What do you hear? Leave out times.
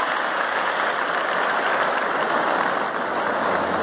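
Large arena crowd applauding and cheering, a dense, steady wash of noise.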